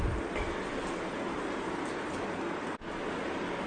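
A pan of boiling, spiced onion water bubbling and hissing steadily, with a soft low plop near the start as a lump of mashed potato drops in.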